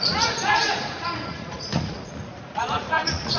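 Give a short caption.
Basketball bouncing on a hardwood gym floor, with sneakers squeaking and players and spectators shouting.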